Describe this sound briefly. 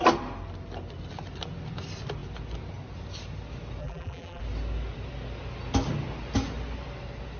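Plastic packaging film crinkling and rustling as it is threaded by hand through a vertical form-fill-seal packing machine.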